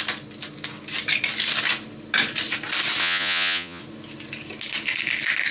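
Crisp pork crackling being broken apart by hand on aluminium foil: crackly snaps and crunches mixed with foil crinkling, in several irregular bursts, busiest near the end.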